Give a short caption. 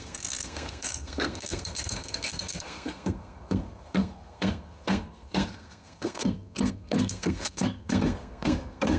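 Hand ratchet wrench clicking in repeated short back-and-forth strokes, loosening the 7/16 screws at the base of a British Seagull outboard's pull-start cover.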